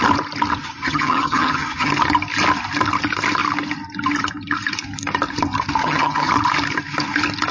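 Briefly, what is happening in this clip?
Hands crushing and crumbling a dry sand-cement block, a dense gritty crackling and crunching that comes in stretches with short pauses, as crumbs fall into a plastic tub. A steady low hum runs underneath.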